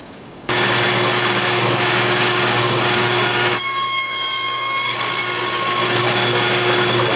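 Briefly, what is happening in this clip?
A couple of light knocks.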